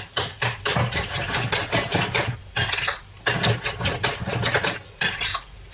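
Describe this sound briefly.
A metal spoon stirring and mashing purple sweet potato into thick pancake batter in a glass bowl, with irregular clinks and taps of the spoon against the bowl over a soft scraping.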